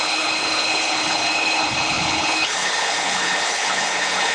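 Power tool spinning a mounted grinding stone against a plastic bumper bracket, grinding it down so a carbon fiber lip will sit flush. A steady high whine over a rough grinding noise, the whine stepping up in pitch about two and a half seconds in.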